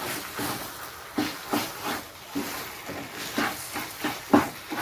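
A wooden spoon stirs thick halwa frying in ghee in a pan, scraping and knocking against the pan in an uneven rhythm over a steady sizzle.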